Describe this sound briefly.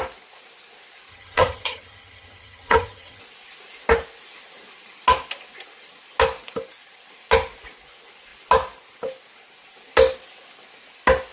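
Long-handled adze chopping into a log.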